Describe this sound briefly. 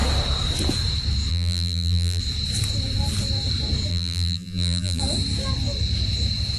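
Crickets chirring in one steady, unbroken high tone over a low rumble.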